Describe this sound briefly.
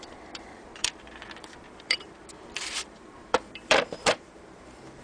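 Handling noises from an antique Willcox & Gibbs sewing machine's wooden base and cast-iron hand-crank wheel being moved about and set down on a hard surface.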